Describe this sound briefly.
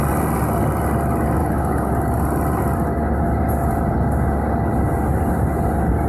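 Single-thread chain-stitch fur sewing machine running steadily at high speed, overcasting the edge of a fabric strip.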